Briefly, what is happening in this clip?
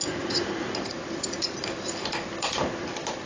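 Small, irregular metallic clicks and scrapes of a hook pick working the pin stacks of a Dom IX-6 KG euro profile cylinder held under tension by a tension wrench.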